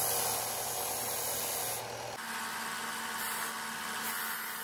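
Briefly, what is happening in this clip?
A few faint handling clicks.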